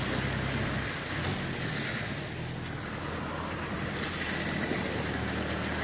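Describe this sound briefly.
A vehicle ploughing through floodwater: muddy water surging and splashing off the wheel and along the side, over a steady low engine hum.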